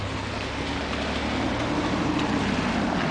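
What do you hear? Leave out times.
City street traffic on wet, slushy roads: a steady hiss of tyres and passing vehicles.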